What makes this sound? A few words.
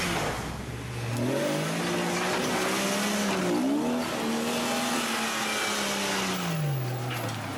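SUV engine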